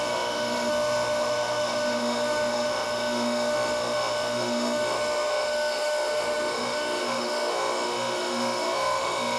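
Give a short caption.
Bosch Compact Kitchen Machine stand mixer's motor whining steadily as it beats flour into chocolate cake batter.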